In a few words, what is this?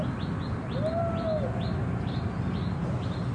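bird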